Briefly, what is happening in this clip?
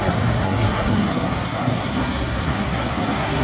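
LNER InterCity 225 express passing over the crossing: a steady rumble of wheels on rail that eases a little as the tail of the train goes by.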